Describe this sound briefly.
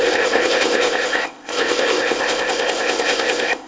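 Inkjet printer printing: the print-head carriage shuttles across the paper with a fast, even mechanical chatter.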